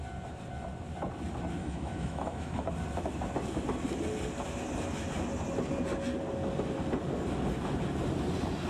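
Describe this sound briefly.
A 485 series 'Hana' electric train passes close by, its wheels clacking over the rail joints.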